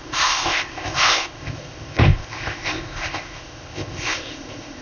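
Hands kneading soft pizza dough on a wooden cutting board: soft rubbing and squishing of the dough, with one sharp knock on the board about two seconds in.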